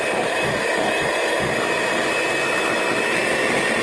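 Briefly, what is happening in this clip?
Electric hand mixer running steadily with a high motor whine, its beaters whisking butter and cream cheese in a plastic mixing bowl.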